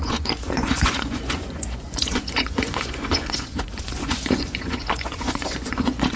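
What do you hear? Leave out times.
Close-miked slurping and chewing of instant noodles.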